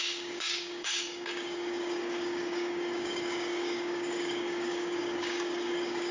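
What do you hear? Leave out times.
Hand hammer striking a hot forged chopper blade on an anvil, each blow a sharp metallic clang with a short ring.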